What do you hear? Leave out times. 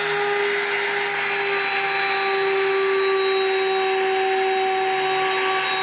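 Electric plunge router running at full speed with a steady high whine while its bit cuts flutes into a wooden panel. The cutting noise swells and eases as the router is pushed along the grooves.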